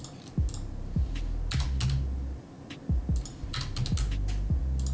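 Computer keyboard keys and mouse buttons clicking at uneven intervals, a dozen or so sharp clicks, over a low hum that drops out now and then.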